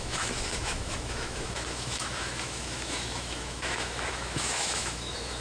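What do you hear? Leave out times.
Loose, dry soil being scraped and scooped by gloved hands and loosened with a pole while a small hole is dug: short gritty scrapes.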